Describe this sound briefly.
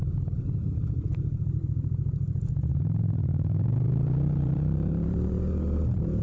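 Yamaha MT-07's 689 cc parallel-twin engine running under way, its pitch climbing as it accelerates and dropping sharply at each gear change.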